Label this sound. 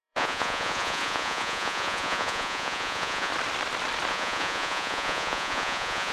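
rain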